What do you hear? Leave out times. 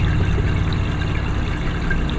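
Small submersible aquarium power filter running in a tiny tank, its outflow moving the water with a steady trickling, pouring sound. A few faint clicks sound over it.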